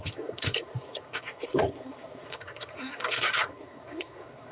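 Hands handling the plastic case and parts of a Fluke 8020B multimeter during reassembly: a run of small clicks and taps, one louder knock about one and a half seconds in, and a short scraping rustle a little later.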